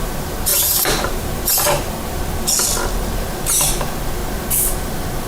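Small hobby servo motors of an Arduino-driven robot arm whirring in short bursts about once a second as the arm steps from position to position.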